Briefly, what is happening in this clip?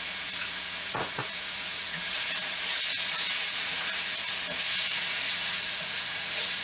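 Beef sirloin pieces sizzling in olive oil in a cast iron skillet, stirred and pushed around the pan with a wooden spatula.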